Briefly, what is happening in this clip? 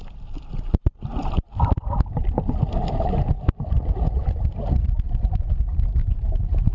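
Water rushing and sloshing as heard by an underwater camera.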